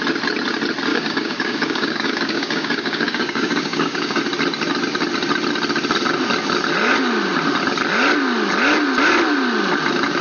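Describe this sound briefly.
Miniature 100 cc aluminium-block Challenger flathead V8 model engine running on gasoline, idling steadily.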